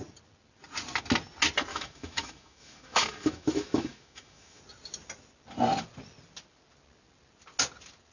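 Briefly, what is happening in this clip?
Irregular knocks, clicks and rattles of a disassembled ATX power supply being handled: its metal case, cables and circuit board are moved and set down on the bench.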